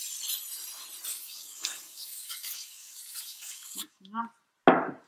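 Aerosol spray mount adhesive hissing as it is sprayed evenly over the back of a sheet of paper, tailing off and stopping about four seconds in. Near the end a single sharp knock, the loudest sound, as the metal can is set down on the table.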